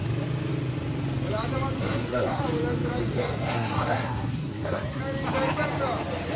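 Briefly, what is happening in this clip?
Voices of several people talking, unclear and off-mic, over a steady low hum that runs without a break.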